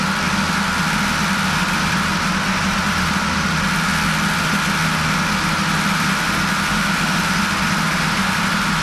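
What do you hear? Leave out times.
Piper PA-18-150 Super Cub amphibian's four-cylinder Lycoming O-320 engine and propeller running steadily in level flight: a constant, unchanging drone.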